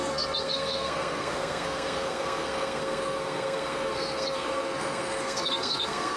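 Small electric motor driving a toy tractor's rotary broom attachment, running steadily with a constant whine as the brushes spin. A few short high chirps sound over it.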